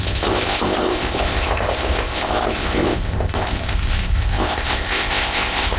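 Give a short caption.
Bagged ice cubes poured into an empty plastic Igloo ice chest, clattering and rattling against the liner and each other.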